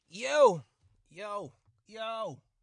Speech > Solo speech
Surfer dude - kit - Greetings kit
Subject : Recording my friend going by OMAT in his van, for a Surfer like voice pack. Date YMD : 2025 August 06 Location : At “Vue de tout Albi” in a van, Albi 81000 Tarn Occitanie France. Shure SM57 with a A2WS windshield. Weather : Sunny and hot, a little windy. Processing : Trimmed, some gain adjustment, tried not to mess too much with it recording to recording. Done in Audacity. Some fade in/out if a one-shot. Notes : Tips : Script : "Yo!" "Heyyy, what’s up, dude?" "Sup, bro?" "WHAT’s up duude?" "Ayy, long time no vibe!" "Later, man." "Catch ya on the flip tide." "Peace, dude." "Oh my god duuude it’s been so long, I missed you bro."
2025, 20s, A2WS, Adult, August, Cardioid, Dude, English-language, France, FR-AV2, greetings, hello, hi, In-vehicle, kit, Male, mid-20s, Mono, pack, RAW, Single-mic-mono, SM57, Surfer, Tascam, VA, Voice-acting